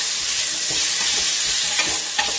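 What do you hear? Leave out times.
Chopped snake gourd, onion and tomato sizzling in hot oil in a metal pan while being stirred, with frequent clicks and scrapes of the stirring utensil against the pan.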